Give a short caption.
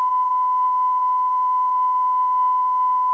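Steady 1 kHz test tone recorded on a VHS tape.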